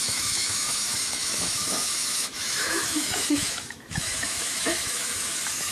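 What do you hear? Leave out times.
Lego Power Functions electric motors and plastic gear train whirring as the four-wheel-drive model car drives. The sound cuts out briefly several times as the motors stop and restart.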